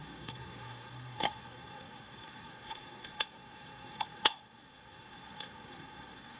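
About six sharp, scattered metallic clicks of snap-ring pliers and an internal circlip being worked into a go-kart brake master cylinder. The loudest click comes about four and a half seconds in.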